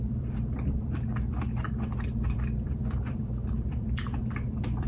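A person chewing a bite of syrup-dipped strawberry, with many small, irregular mouth clicks.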